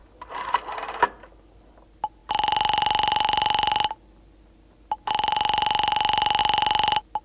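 Telephone ringing tone heard through the receiver: after a few faint clicks, three buzzy rings of about two seconds each with short gaps between them, a call ringing through before Information answers.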